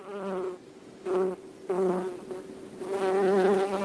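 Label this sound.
insect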